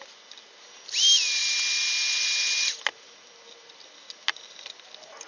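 Hand-held hot-air tool blowing for about two seconds, starting about half a second in: a steady airy hiss with a whistling tone that dips slightly as it starts, then holds, and cuts off suddenly. A few light clicks come before and after it.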